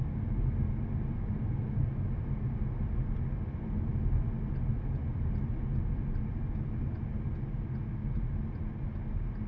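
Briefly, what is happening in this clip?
In-cabin sound of a 2014 Volkswagen Passat 1.8T's turbocharged four-cylinder engine and road noise while driving.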